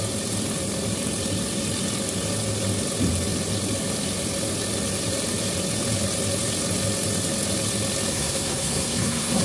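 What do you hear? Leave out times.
Hot oil sizzling steadily in a cooking pot.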